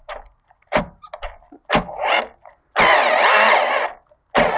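Worn-out Black & Decker drill spinning a socket on a rusty truck bolt: a few short trigger pulls, then a longer run of about a second about three seconds in, and another short burst near the end. The drill is about worn out and is overheating to the point of smoking.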